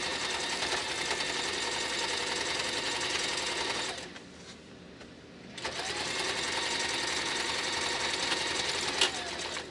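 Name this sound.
sewing machine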